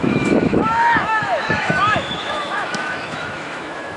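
Several voices shouting and calling across an open football ground, rising and falling in pitch without clear words.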